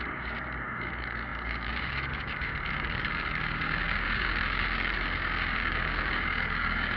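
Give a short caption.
Steady running noise heard from a camera mounted on a moving vehicle.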